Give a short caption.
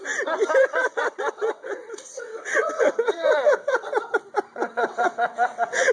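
People laughing in long runs of quick repeated ha-ha pulses.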